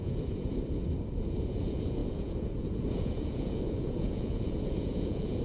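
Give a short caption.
Steady wind buffeting the microphone as it moves downhill at speed, a loud unbroken low rumble.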